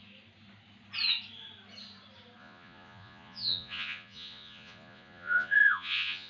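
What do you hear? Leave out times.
Caged black-naped orioles calling.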